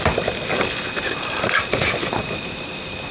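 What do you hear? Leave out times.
Handling noise from pistol magazines and holsters being picked up and moved about in an open gun case.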